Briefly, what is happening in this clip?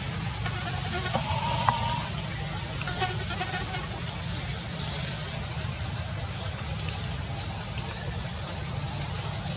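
Steady high-pitched drone of forest insects, one unbroken tone, with a few faint short calls.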